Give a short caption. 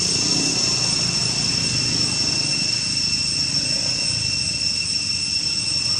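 A steady, high-pitched insect drone.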